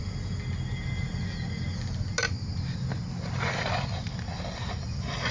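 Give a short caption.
Hot charcoal and ash being cleared off the steel lid of a dum-cooking biryani pot, and the lid lifted off.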